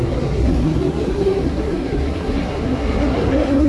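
Ezh-3 (type Em508T) metro car running, heard from inside: a steady low rumble of the running gear, with a traction motor whine that rises slowly in pitch through the second half as the train gathers speed.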